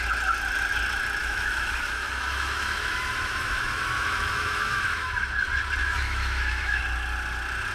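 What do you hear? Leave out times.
Racing kart's engine heard from on board, running continuously through a lap.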